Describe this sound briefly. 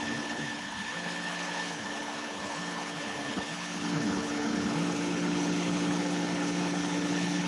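Bosch Colt trim router running at a steady high speed as an OX CNC drives its 1/32-inch single-flute bit through foam board. Under the router's constant tone, the machine's stepper motors whine in short sweeps that rise and fall in pitch as the gantry speeds up, slows and changes direction.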